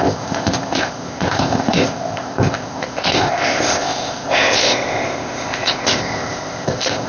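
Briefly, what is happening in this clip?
LEGO bricks clicking and tapping as they are pressed together by hand.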